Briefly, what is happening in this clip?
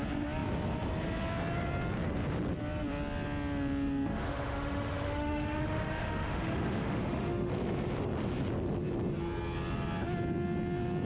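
Yamaha sportbike engine at speed on a racetrack, heard from on board.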